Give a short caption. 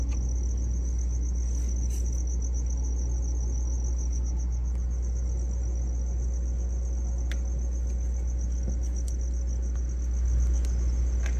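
Crickets trilling steadily in a fast, even, high-pitched pulse, over a low steady rumble.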